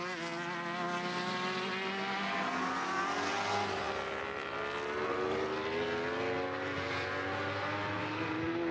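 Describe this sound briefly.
Racing superbike engines at full speed, several at once, their pitch repeatedly rising and falling with throttle and gear changes as a pack of bikes passes.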